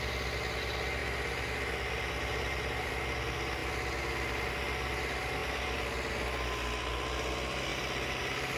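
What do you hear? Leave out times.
Farmtrac 6060 tractor's 60 hp diesel engine running steadily under heavy load as it pulls two disc harrows through tilled soil. The engine holds a constant note without labouring, pulling the double harrow easily.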